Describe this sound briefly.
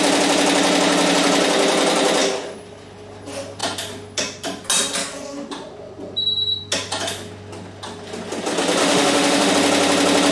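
Barudan multi-needle embroidery machine stitching a logo onto a trucker cap, a steady fast clatter of needle strokes.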